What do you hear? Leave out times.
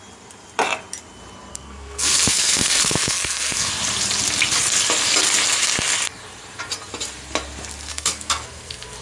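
Sliced onion frying in hot oil with dry red chillies and panch phoron in a kadai.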